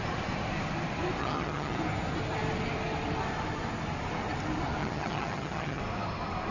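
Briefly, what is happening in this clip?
Shopping-mall ambience: a steady hum of background noise with indistinct chatter from people nearby.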